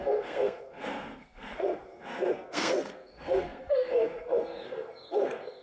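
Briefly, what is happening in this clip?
A pack of fauve de Bretagne scent hounds baying while running a roe deer's trail.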